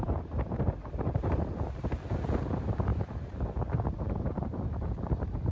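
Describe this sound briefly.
Strong wind buffeting the microphone in uneven gusts, over the wash of waves breaking on the shore.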